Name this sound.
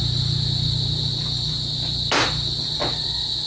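insects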